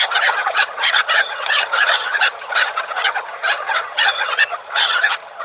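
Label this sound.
animal calls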